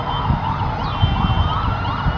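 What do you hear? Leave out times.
Sirens of a fire-truck and police-escort convoy sounding together.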